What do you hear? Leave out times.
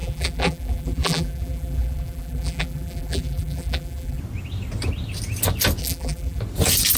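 Ignition key and key ring clicking and jangling as a start is tried on a 2003 Chevy Suburban that will not crank.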